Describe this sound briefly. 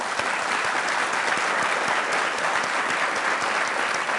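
Audience applauding.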